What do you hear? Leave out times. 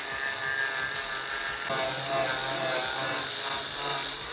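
Pretul angle grinder with a sanding disc running and sanding old paint off an aluminium boat hull, with a steady high whine.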